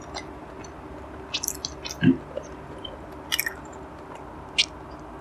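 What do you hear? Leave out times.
Close-miked chewing of barbecued pork belly: soft, irregular wet mouth clicks and smacks.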